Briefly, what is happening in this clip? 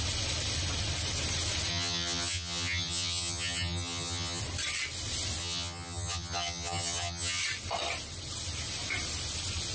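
Noodles sizzling as they are stir-fried in a wok, with frequent irregular scrapes and clinks of the metal spatula against the wok over a steady low rumble.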